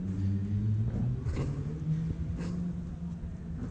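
Steady low engine hum of a motor vehicle running nearby, over a low rumble, its pitch shifting slightly about a second in.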